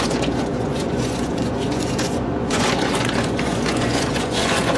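Clear plastic wrap crinkling irregularly as a log of compound butter is unrolled from it by hand.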